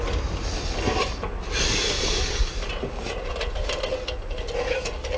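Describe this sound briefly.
Climbing down an aluminum ladder: scrapes, rubs and light clicks of hands and shoes on the metal rungs and rails, over a low rumble of wind and camera handling.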